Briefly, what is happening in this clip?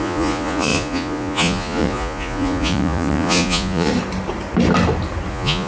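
Metal spoon clinking and scraping against a small ceramic bowl of dipping sauce, several sharp clinks.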